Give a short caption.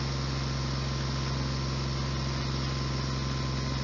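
Tractor-style engine drone, running steadily.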